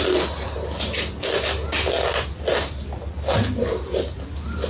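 Crunching of a Jolo Chip, a crisp tortilla chip, being bitten and chewed: a quick run of irregular crunches that thin out toward the end.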